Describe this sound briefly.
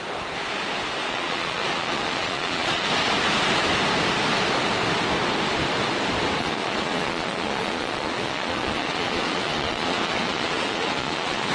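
Sea waves washing in.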